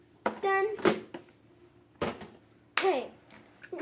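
A young child's voice makes two short wordless sounds, one about half a second in and one about three seconds in. Between them come two sharp knocks.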